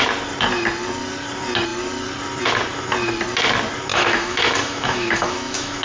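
Marbles clicking and rattling as they run down a wooden track into a layered wooden funnel and drop through its holes, with irregular sharp clicks one to three times a second. Under them, the faint hum of the machine's motor-driven corkscrew lift wavers about once a second.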